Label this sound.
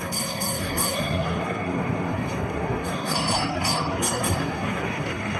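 model train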